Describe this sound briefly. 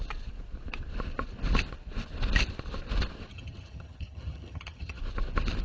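Cross-shaped lug wrench spun by hand on a wheel's lug nuts: irregular metallic clicks and knocks as the wrench turns on the nut.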